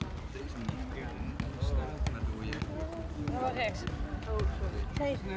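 A football being kicked and volleyed between players on grass, a sharp thud from the boot roughly every two-thirds of a second, with faint voices in between.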